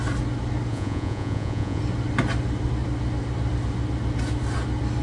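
Kitchen knife slicing bell pepper on a cutting board: a sharp tap just after the start and another about two seconds in, with a few fainter taps near the end. Under it runs a steady low mechanical hum.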